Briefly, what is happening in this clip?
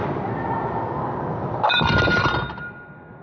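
Small iron weight plates set down on the floor.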